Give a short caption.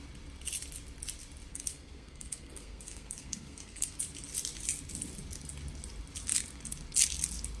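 Thin plastic packaging crinkling and rustling in scattered short crackles and clicks as an accessory cable is unwrapped from its bag.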